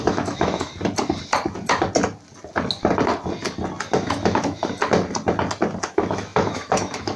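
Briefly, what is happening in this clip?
Spoon beating thick cream in a steel pot, rapid uneven clacking against the pot's sides as the cream is churned by hand into butter.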